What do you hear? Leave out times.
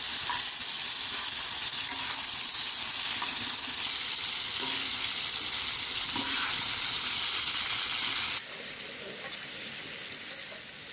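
Food frying in hot oil in a pan, sizzling steadily, with scattered clicks and knocks of a utensil against the pan.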